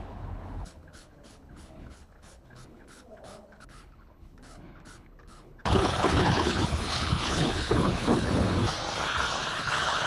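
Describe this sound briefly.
Steam cleaner blasting steam.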